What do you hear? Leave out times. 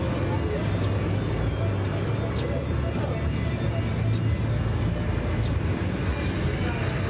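Busy street ambience: motorbike and car traffic running steadily, with people's voices mixed in.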